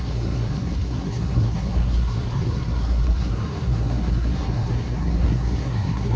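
Tokyu Setagaya Line 300 series car pulling away from a station, heard from inside the car: its electric traction motors give a whine that climbs steadily in pitch as the car gathers speed, over a low running rumble.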